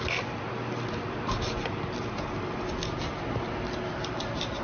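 Kitchen knife cutting roasted pork on a wooden cutting board: scattered light taps and cuts of the blade against the board, over a steady background hiss.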